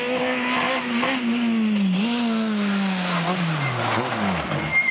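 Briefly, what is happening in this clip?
Rally car engines at full throttle, one pass after another: the engine pitch climbs through each gear and drops sharply at each shift or lift, with brief breaks where separate passes are cut together. The cars include a Ford Fiesta rally car, a BMW E30 and a Citroën C2.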